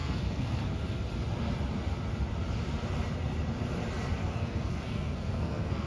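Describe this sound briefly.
Steady jet-aircraft noise on a wet airport apron as a Boeing 777 is pushed back by a tug.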